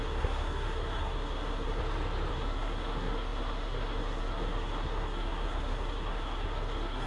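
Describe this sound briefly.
Heavy rotator tow truck's diesel engine running steadily with an even hum, keeping the boom hydraulics powered during a lift.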